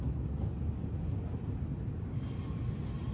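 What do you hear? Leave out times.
Freight train moving through the station: a steady low rumble of locomotive and wagons.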